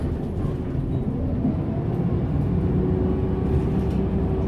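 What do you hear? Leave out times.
Bus engine and drivetrain heard from inside the passenger cabin.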